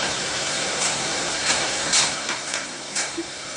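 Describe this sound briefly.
Machinery in a uPVC window-frame workshop around a seamless welding machine.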